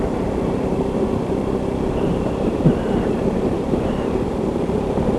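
Motor scooter under way on a street, heard from its onboard camera: a steady, loud low rumble of engine and wind noise.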